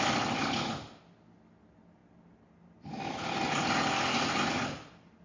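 A sleeping man snoring, loud enough to be likened to a drill, jackhammer or chainsaw. One snore ends about half a second in, and the next starts about two and a half seconds in and lasts about two seconds.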